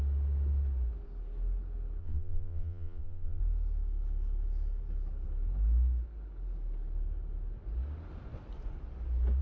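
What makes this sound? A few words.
jeep engine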